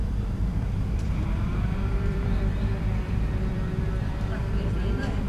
tree with strips, Grožnjan, Croatia - winter
winter sonic ambience in small istrian town, tree with tiny strips all-over tree crown, trunks sawing as typical identifier of the season